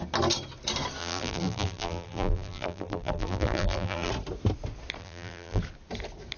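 Irregular clunks, knocks and rattles of a homemade fold-out bed shelf of steel profile tube and plywood being lowered and set in place in the back of a UAZ Bukhanka van, with hands shifting the foam mattress pads on top.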